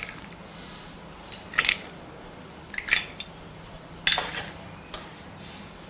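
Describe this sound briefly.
Eggs being cracked against a stainless-steel blender jar and dropped in.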